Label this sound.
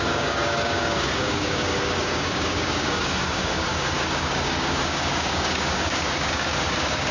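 truck engine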